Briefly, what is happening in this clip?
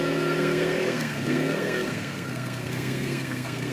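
Four-wheeler (ATV) engine running under load as it is driven across a field, its pitch rising and falling several times as the throttle is opened and eased off.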